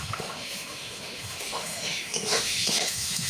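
A steel spatula stirs and scrapes spiced onion and tomato masala around a hot black iron kadai, with the oil sizzling. The sizzle and scraping strokes get louder about halfway through.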